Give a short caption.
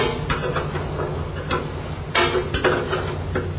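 Irregular metal clicks and clinks as the guide roller on a band resaw's blade guide is adjusted, a few of them sharp knocks, over a steady low hum.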